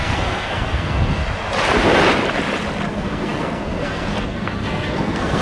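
Small waves washing up onto a sandy beach, with one louder surge of surf about one and a half seconds in, and wind buffeting the microphone.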